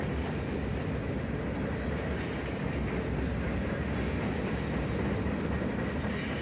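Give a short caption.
Freight cars of a Norfolk Southern manifest freight train rolling past close by: a loud, steady rumble of wheels on rail, with brief high-pitched wheel squeals now and then.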